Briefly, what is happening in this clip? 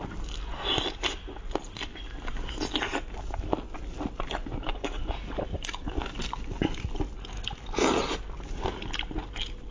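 Close-miked eating of seafood: biting and chewing with many short, sharp clicks and snaps coming irregularly throughout.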